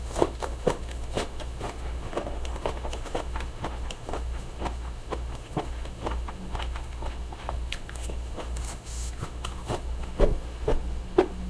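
Close-miked chewing of sea mustard sporophyll (miyeok-gwi), a bumpy, firm-chewy seaweed: a rapid, irregular run of crisp crunches and wet clicks as it is bitten and chewed.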